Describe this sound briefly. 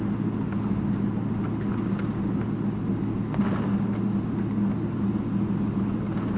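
Steady low hum of a jet airliner's engines and cabin noise, heard inside the cabin as the plane rolls slowly on the ground, with a few faint knocks.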